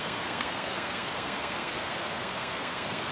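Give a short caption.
River rapids rushing over and around boulders, a steady, unbroken sound of whitewater.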